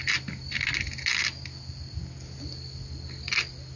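Small metal fishing hooks and the clear plastic compartment lids of a tackle box clicking and rattling as they are handled. There is a quick run of clicks in the first second and a half and one more click about three and a half seconds in.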